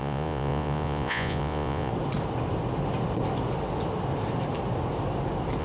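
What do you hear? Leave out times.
A handful of sharp knocks and clicks, about six, spread across a steady low hum: card boxes and packs being handled on a tabletop.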